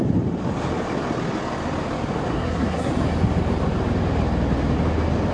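Class 165 diesel multiple unit rolling slowly alongside the platform: a steady rumble of wheels on rail under a low diesel engine hum, with one sharp click about halfway through.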